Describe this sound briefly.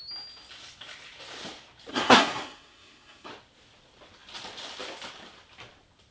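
A cupboard being opened and shut while someone rummages for something.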